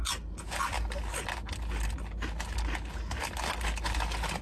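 A person chewing a crunchy snack, a run of short, irregular crunches.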